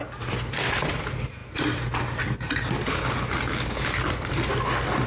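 Small cardboard box being handled and its flaps pried open: scattered scrapes, rustles and a few sharp taps of cardboard.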